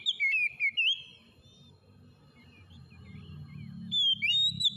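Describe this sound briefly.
Oriental magpie-robin (kacer) singing.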